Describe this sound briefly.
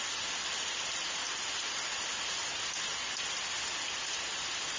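Steady rain falling on leafy trees.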